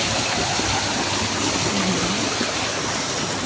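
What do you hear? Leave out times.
Water running steadily in a small decorative fountain, a continuous rushing hiss.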